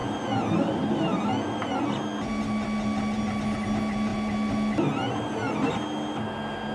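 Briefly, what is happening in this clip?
3D printer stepper motors whining as the print head moves, starting a print.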